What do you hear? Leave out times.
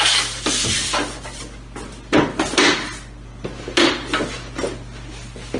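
Black moulded ball-tray end pieces being set and slotted onto the ends of a foosball table's cabinet: a series of knocks and clatters with some scraping in between.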